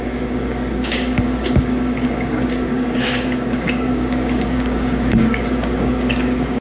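Syrup squeezed from a plastic bottle onto a stack of pancakes, with two sharp clicks about one and a half and five and a half seconds in, over a steady low hum.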